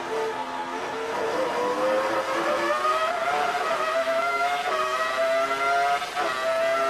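Acer-badged Ferrari 3.0-litre V10 of a 2001 Prost AP04 Formula One car, heard onboard, accelerating out of a corner. Its pitch climbs through the gears, with quick upshifts about five and six and a half seconds in.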